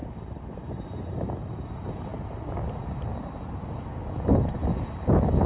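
Wind buffeting the microphone over a low outdoor rumble, swelling in loud gusts about four and five seconds in.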